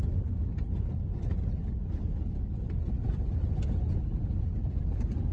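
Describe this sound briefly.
Vehicle engine and tyres on a rough dirt road, heard from inside the cab as a steady low rumble, with small rattles now and then.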